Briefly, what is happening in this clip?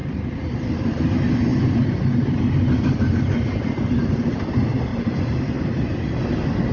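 Double-stack intermodal container cars of a long freight train rolling past, a steady loud rumble of steel wheels on rail.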